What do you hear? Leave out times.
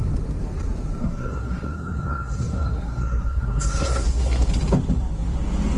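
Articulated DAB bus driving at road speed, heard from the driver's cab: steady low engine and drivetrain running with road noise and a few short knocks.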